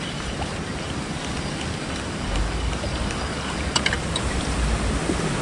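River water flowing with wind buffeting the microphone, the low rumble of the wind growing about halfway through. A few faint clicks about four seconds in.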